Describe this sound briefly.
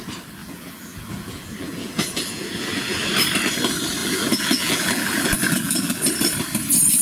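A HIGH RAIL 1375 diesel railcar set (rebuilt KiHa 110-series cars) runs past slowly over pointwork. The diesel engine drones under wheels clattering over rail joints and switches.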